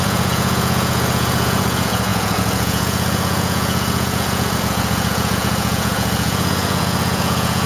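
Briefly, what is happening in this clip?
2008 Cub Cadet LT1050's 23-horsepower two-cylinder Kohler engine running steadily at idle, just started after a fuel filter change while fuel refills the new filter.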